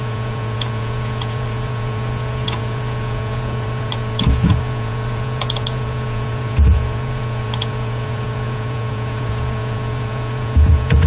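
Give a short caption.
Irregular clicks of a computer mouse and keyboard, a few at a time with pauses between, some with a dull thump, over a steady electrical hum.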